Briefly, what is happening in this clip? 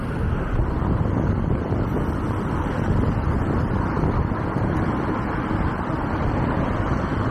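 Steady rushing wind on the microphone of a camera riding on a moving bicycle, mixed with the running of car traffic on a busy multi-lane road.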